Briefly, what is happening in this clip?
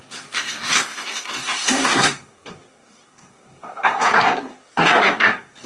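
Clatter of cosmetic bottles and jars being picked up and set down on a vanity desk.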